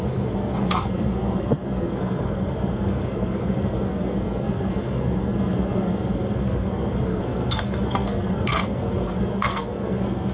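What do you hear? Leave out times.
Steady hum of a kitchen appliance's motor.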